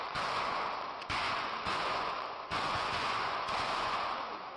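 Single gunshots from blank-firing firearms, about five loud bangs at irregular intervals roughly a second apart, each with a long echo trailing off.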